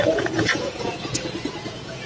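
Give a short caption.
Scattered light clicks and taps of a screwdriver turning out the small screws of a laptop's hard-drive caddy.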